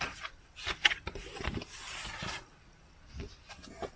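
Paper record sleeve and card handled: faint rustling with a few light clicks, and a short sliding rustle about two seconds in.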